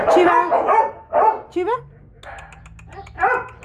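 A dog barking several times in quick succession at the start, then light rapid ticking and one more bark near the end.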